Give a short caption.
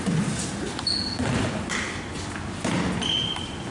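A handball bouncing and being caught on a sports-hall floor, a handful of scattered thuds that echo around the hall, with short high squeaks of players' shoes on the floor.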